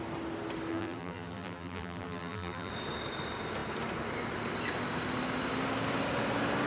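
KiwiRail DFB-class diesel locomotive running as it passes with a train of rebuilt ex-British Rail Mk2 coaches. Its engine note grows louder toward the end as the locomotive comes nearest.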